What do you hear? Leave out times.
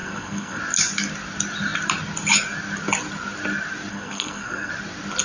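Close-miked eating of soft whipped-cream cake with a metal fork: a scatter of small clicks and wet mouth smacks.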